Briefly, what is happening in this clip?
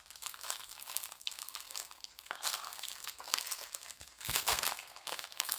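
Plastic film crinkling irregularly as a rolled diamond-painting canvas and its bag of drills are handled and turned over, with a few light knocks against the tabletop.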